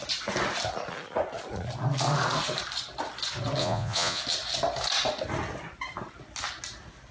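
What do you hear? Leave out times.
Rottweiler playing boisterously with a plush toy.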